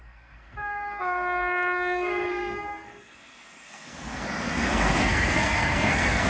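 A CrossCountry train sounds its two-tone horn for about two seconds, the pitch changing twice, as a greeting to trainspotters on the platform. About four seconds in, the train passes at speed, loud and steady.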